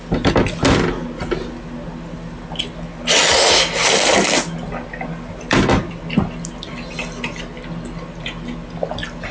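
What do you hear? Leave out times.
Close-up eating sounds of noodles in broth.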